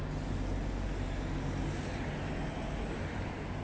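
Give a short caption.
City street traffic.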